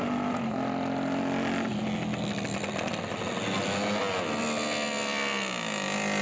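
Small motorcycle engines revving hard. The pitch holds, then drops in steps, and near the end dips and rises sharply several times.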